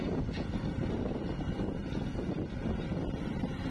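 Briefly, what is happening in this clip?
Diesel engines of a Caterpillar 320-series hydraulic excavator digging and a loaded dump truck pulling away, a steady low rumble mixed with wind buffeting the microphone.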